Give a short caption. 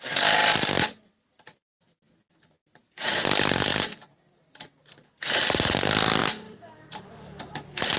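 Impact wrench working the lug nuts of a van's wheel.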